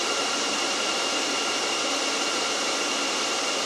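Dell PowerEdge R740 rack server's cooling fans running at a steady speed: an even rush of air with a thin, steady high whine on top.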